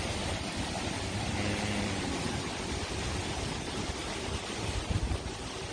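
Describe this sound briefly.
Grain pouring steadily from an automatic rice weighing-and-bagging machine into a mesh bag, with the constant running noise of the processing machinery.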